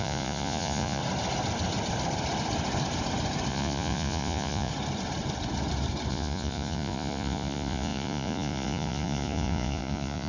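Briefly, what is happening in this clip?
Malkit self-propelled combine harvester running while cutting soybeans.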